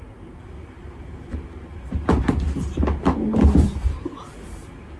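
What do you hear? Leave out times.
A cat clambering up onto a seated person's lap against an office chair and dropping back to the floor.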